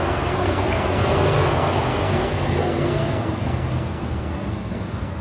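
A pack of dirt-track Pro-Truck race trucks running at speed through a turn, several engines blended into one loud, steady engine sound. It eases off a little about four seconds in as the trucks move away down the straight.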